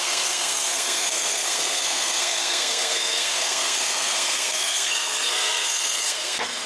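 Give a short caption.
Handheld circular saw cutting decking boards in two long runs. Each run starts with the motor spinning up in a short rising tone, holds loud and steady through the cut, and ends with a falling whine as the blade winds down.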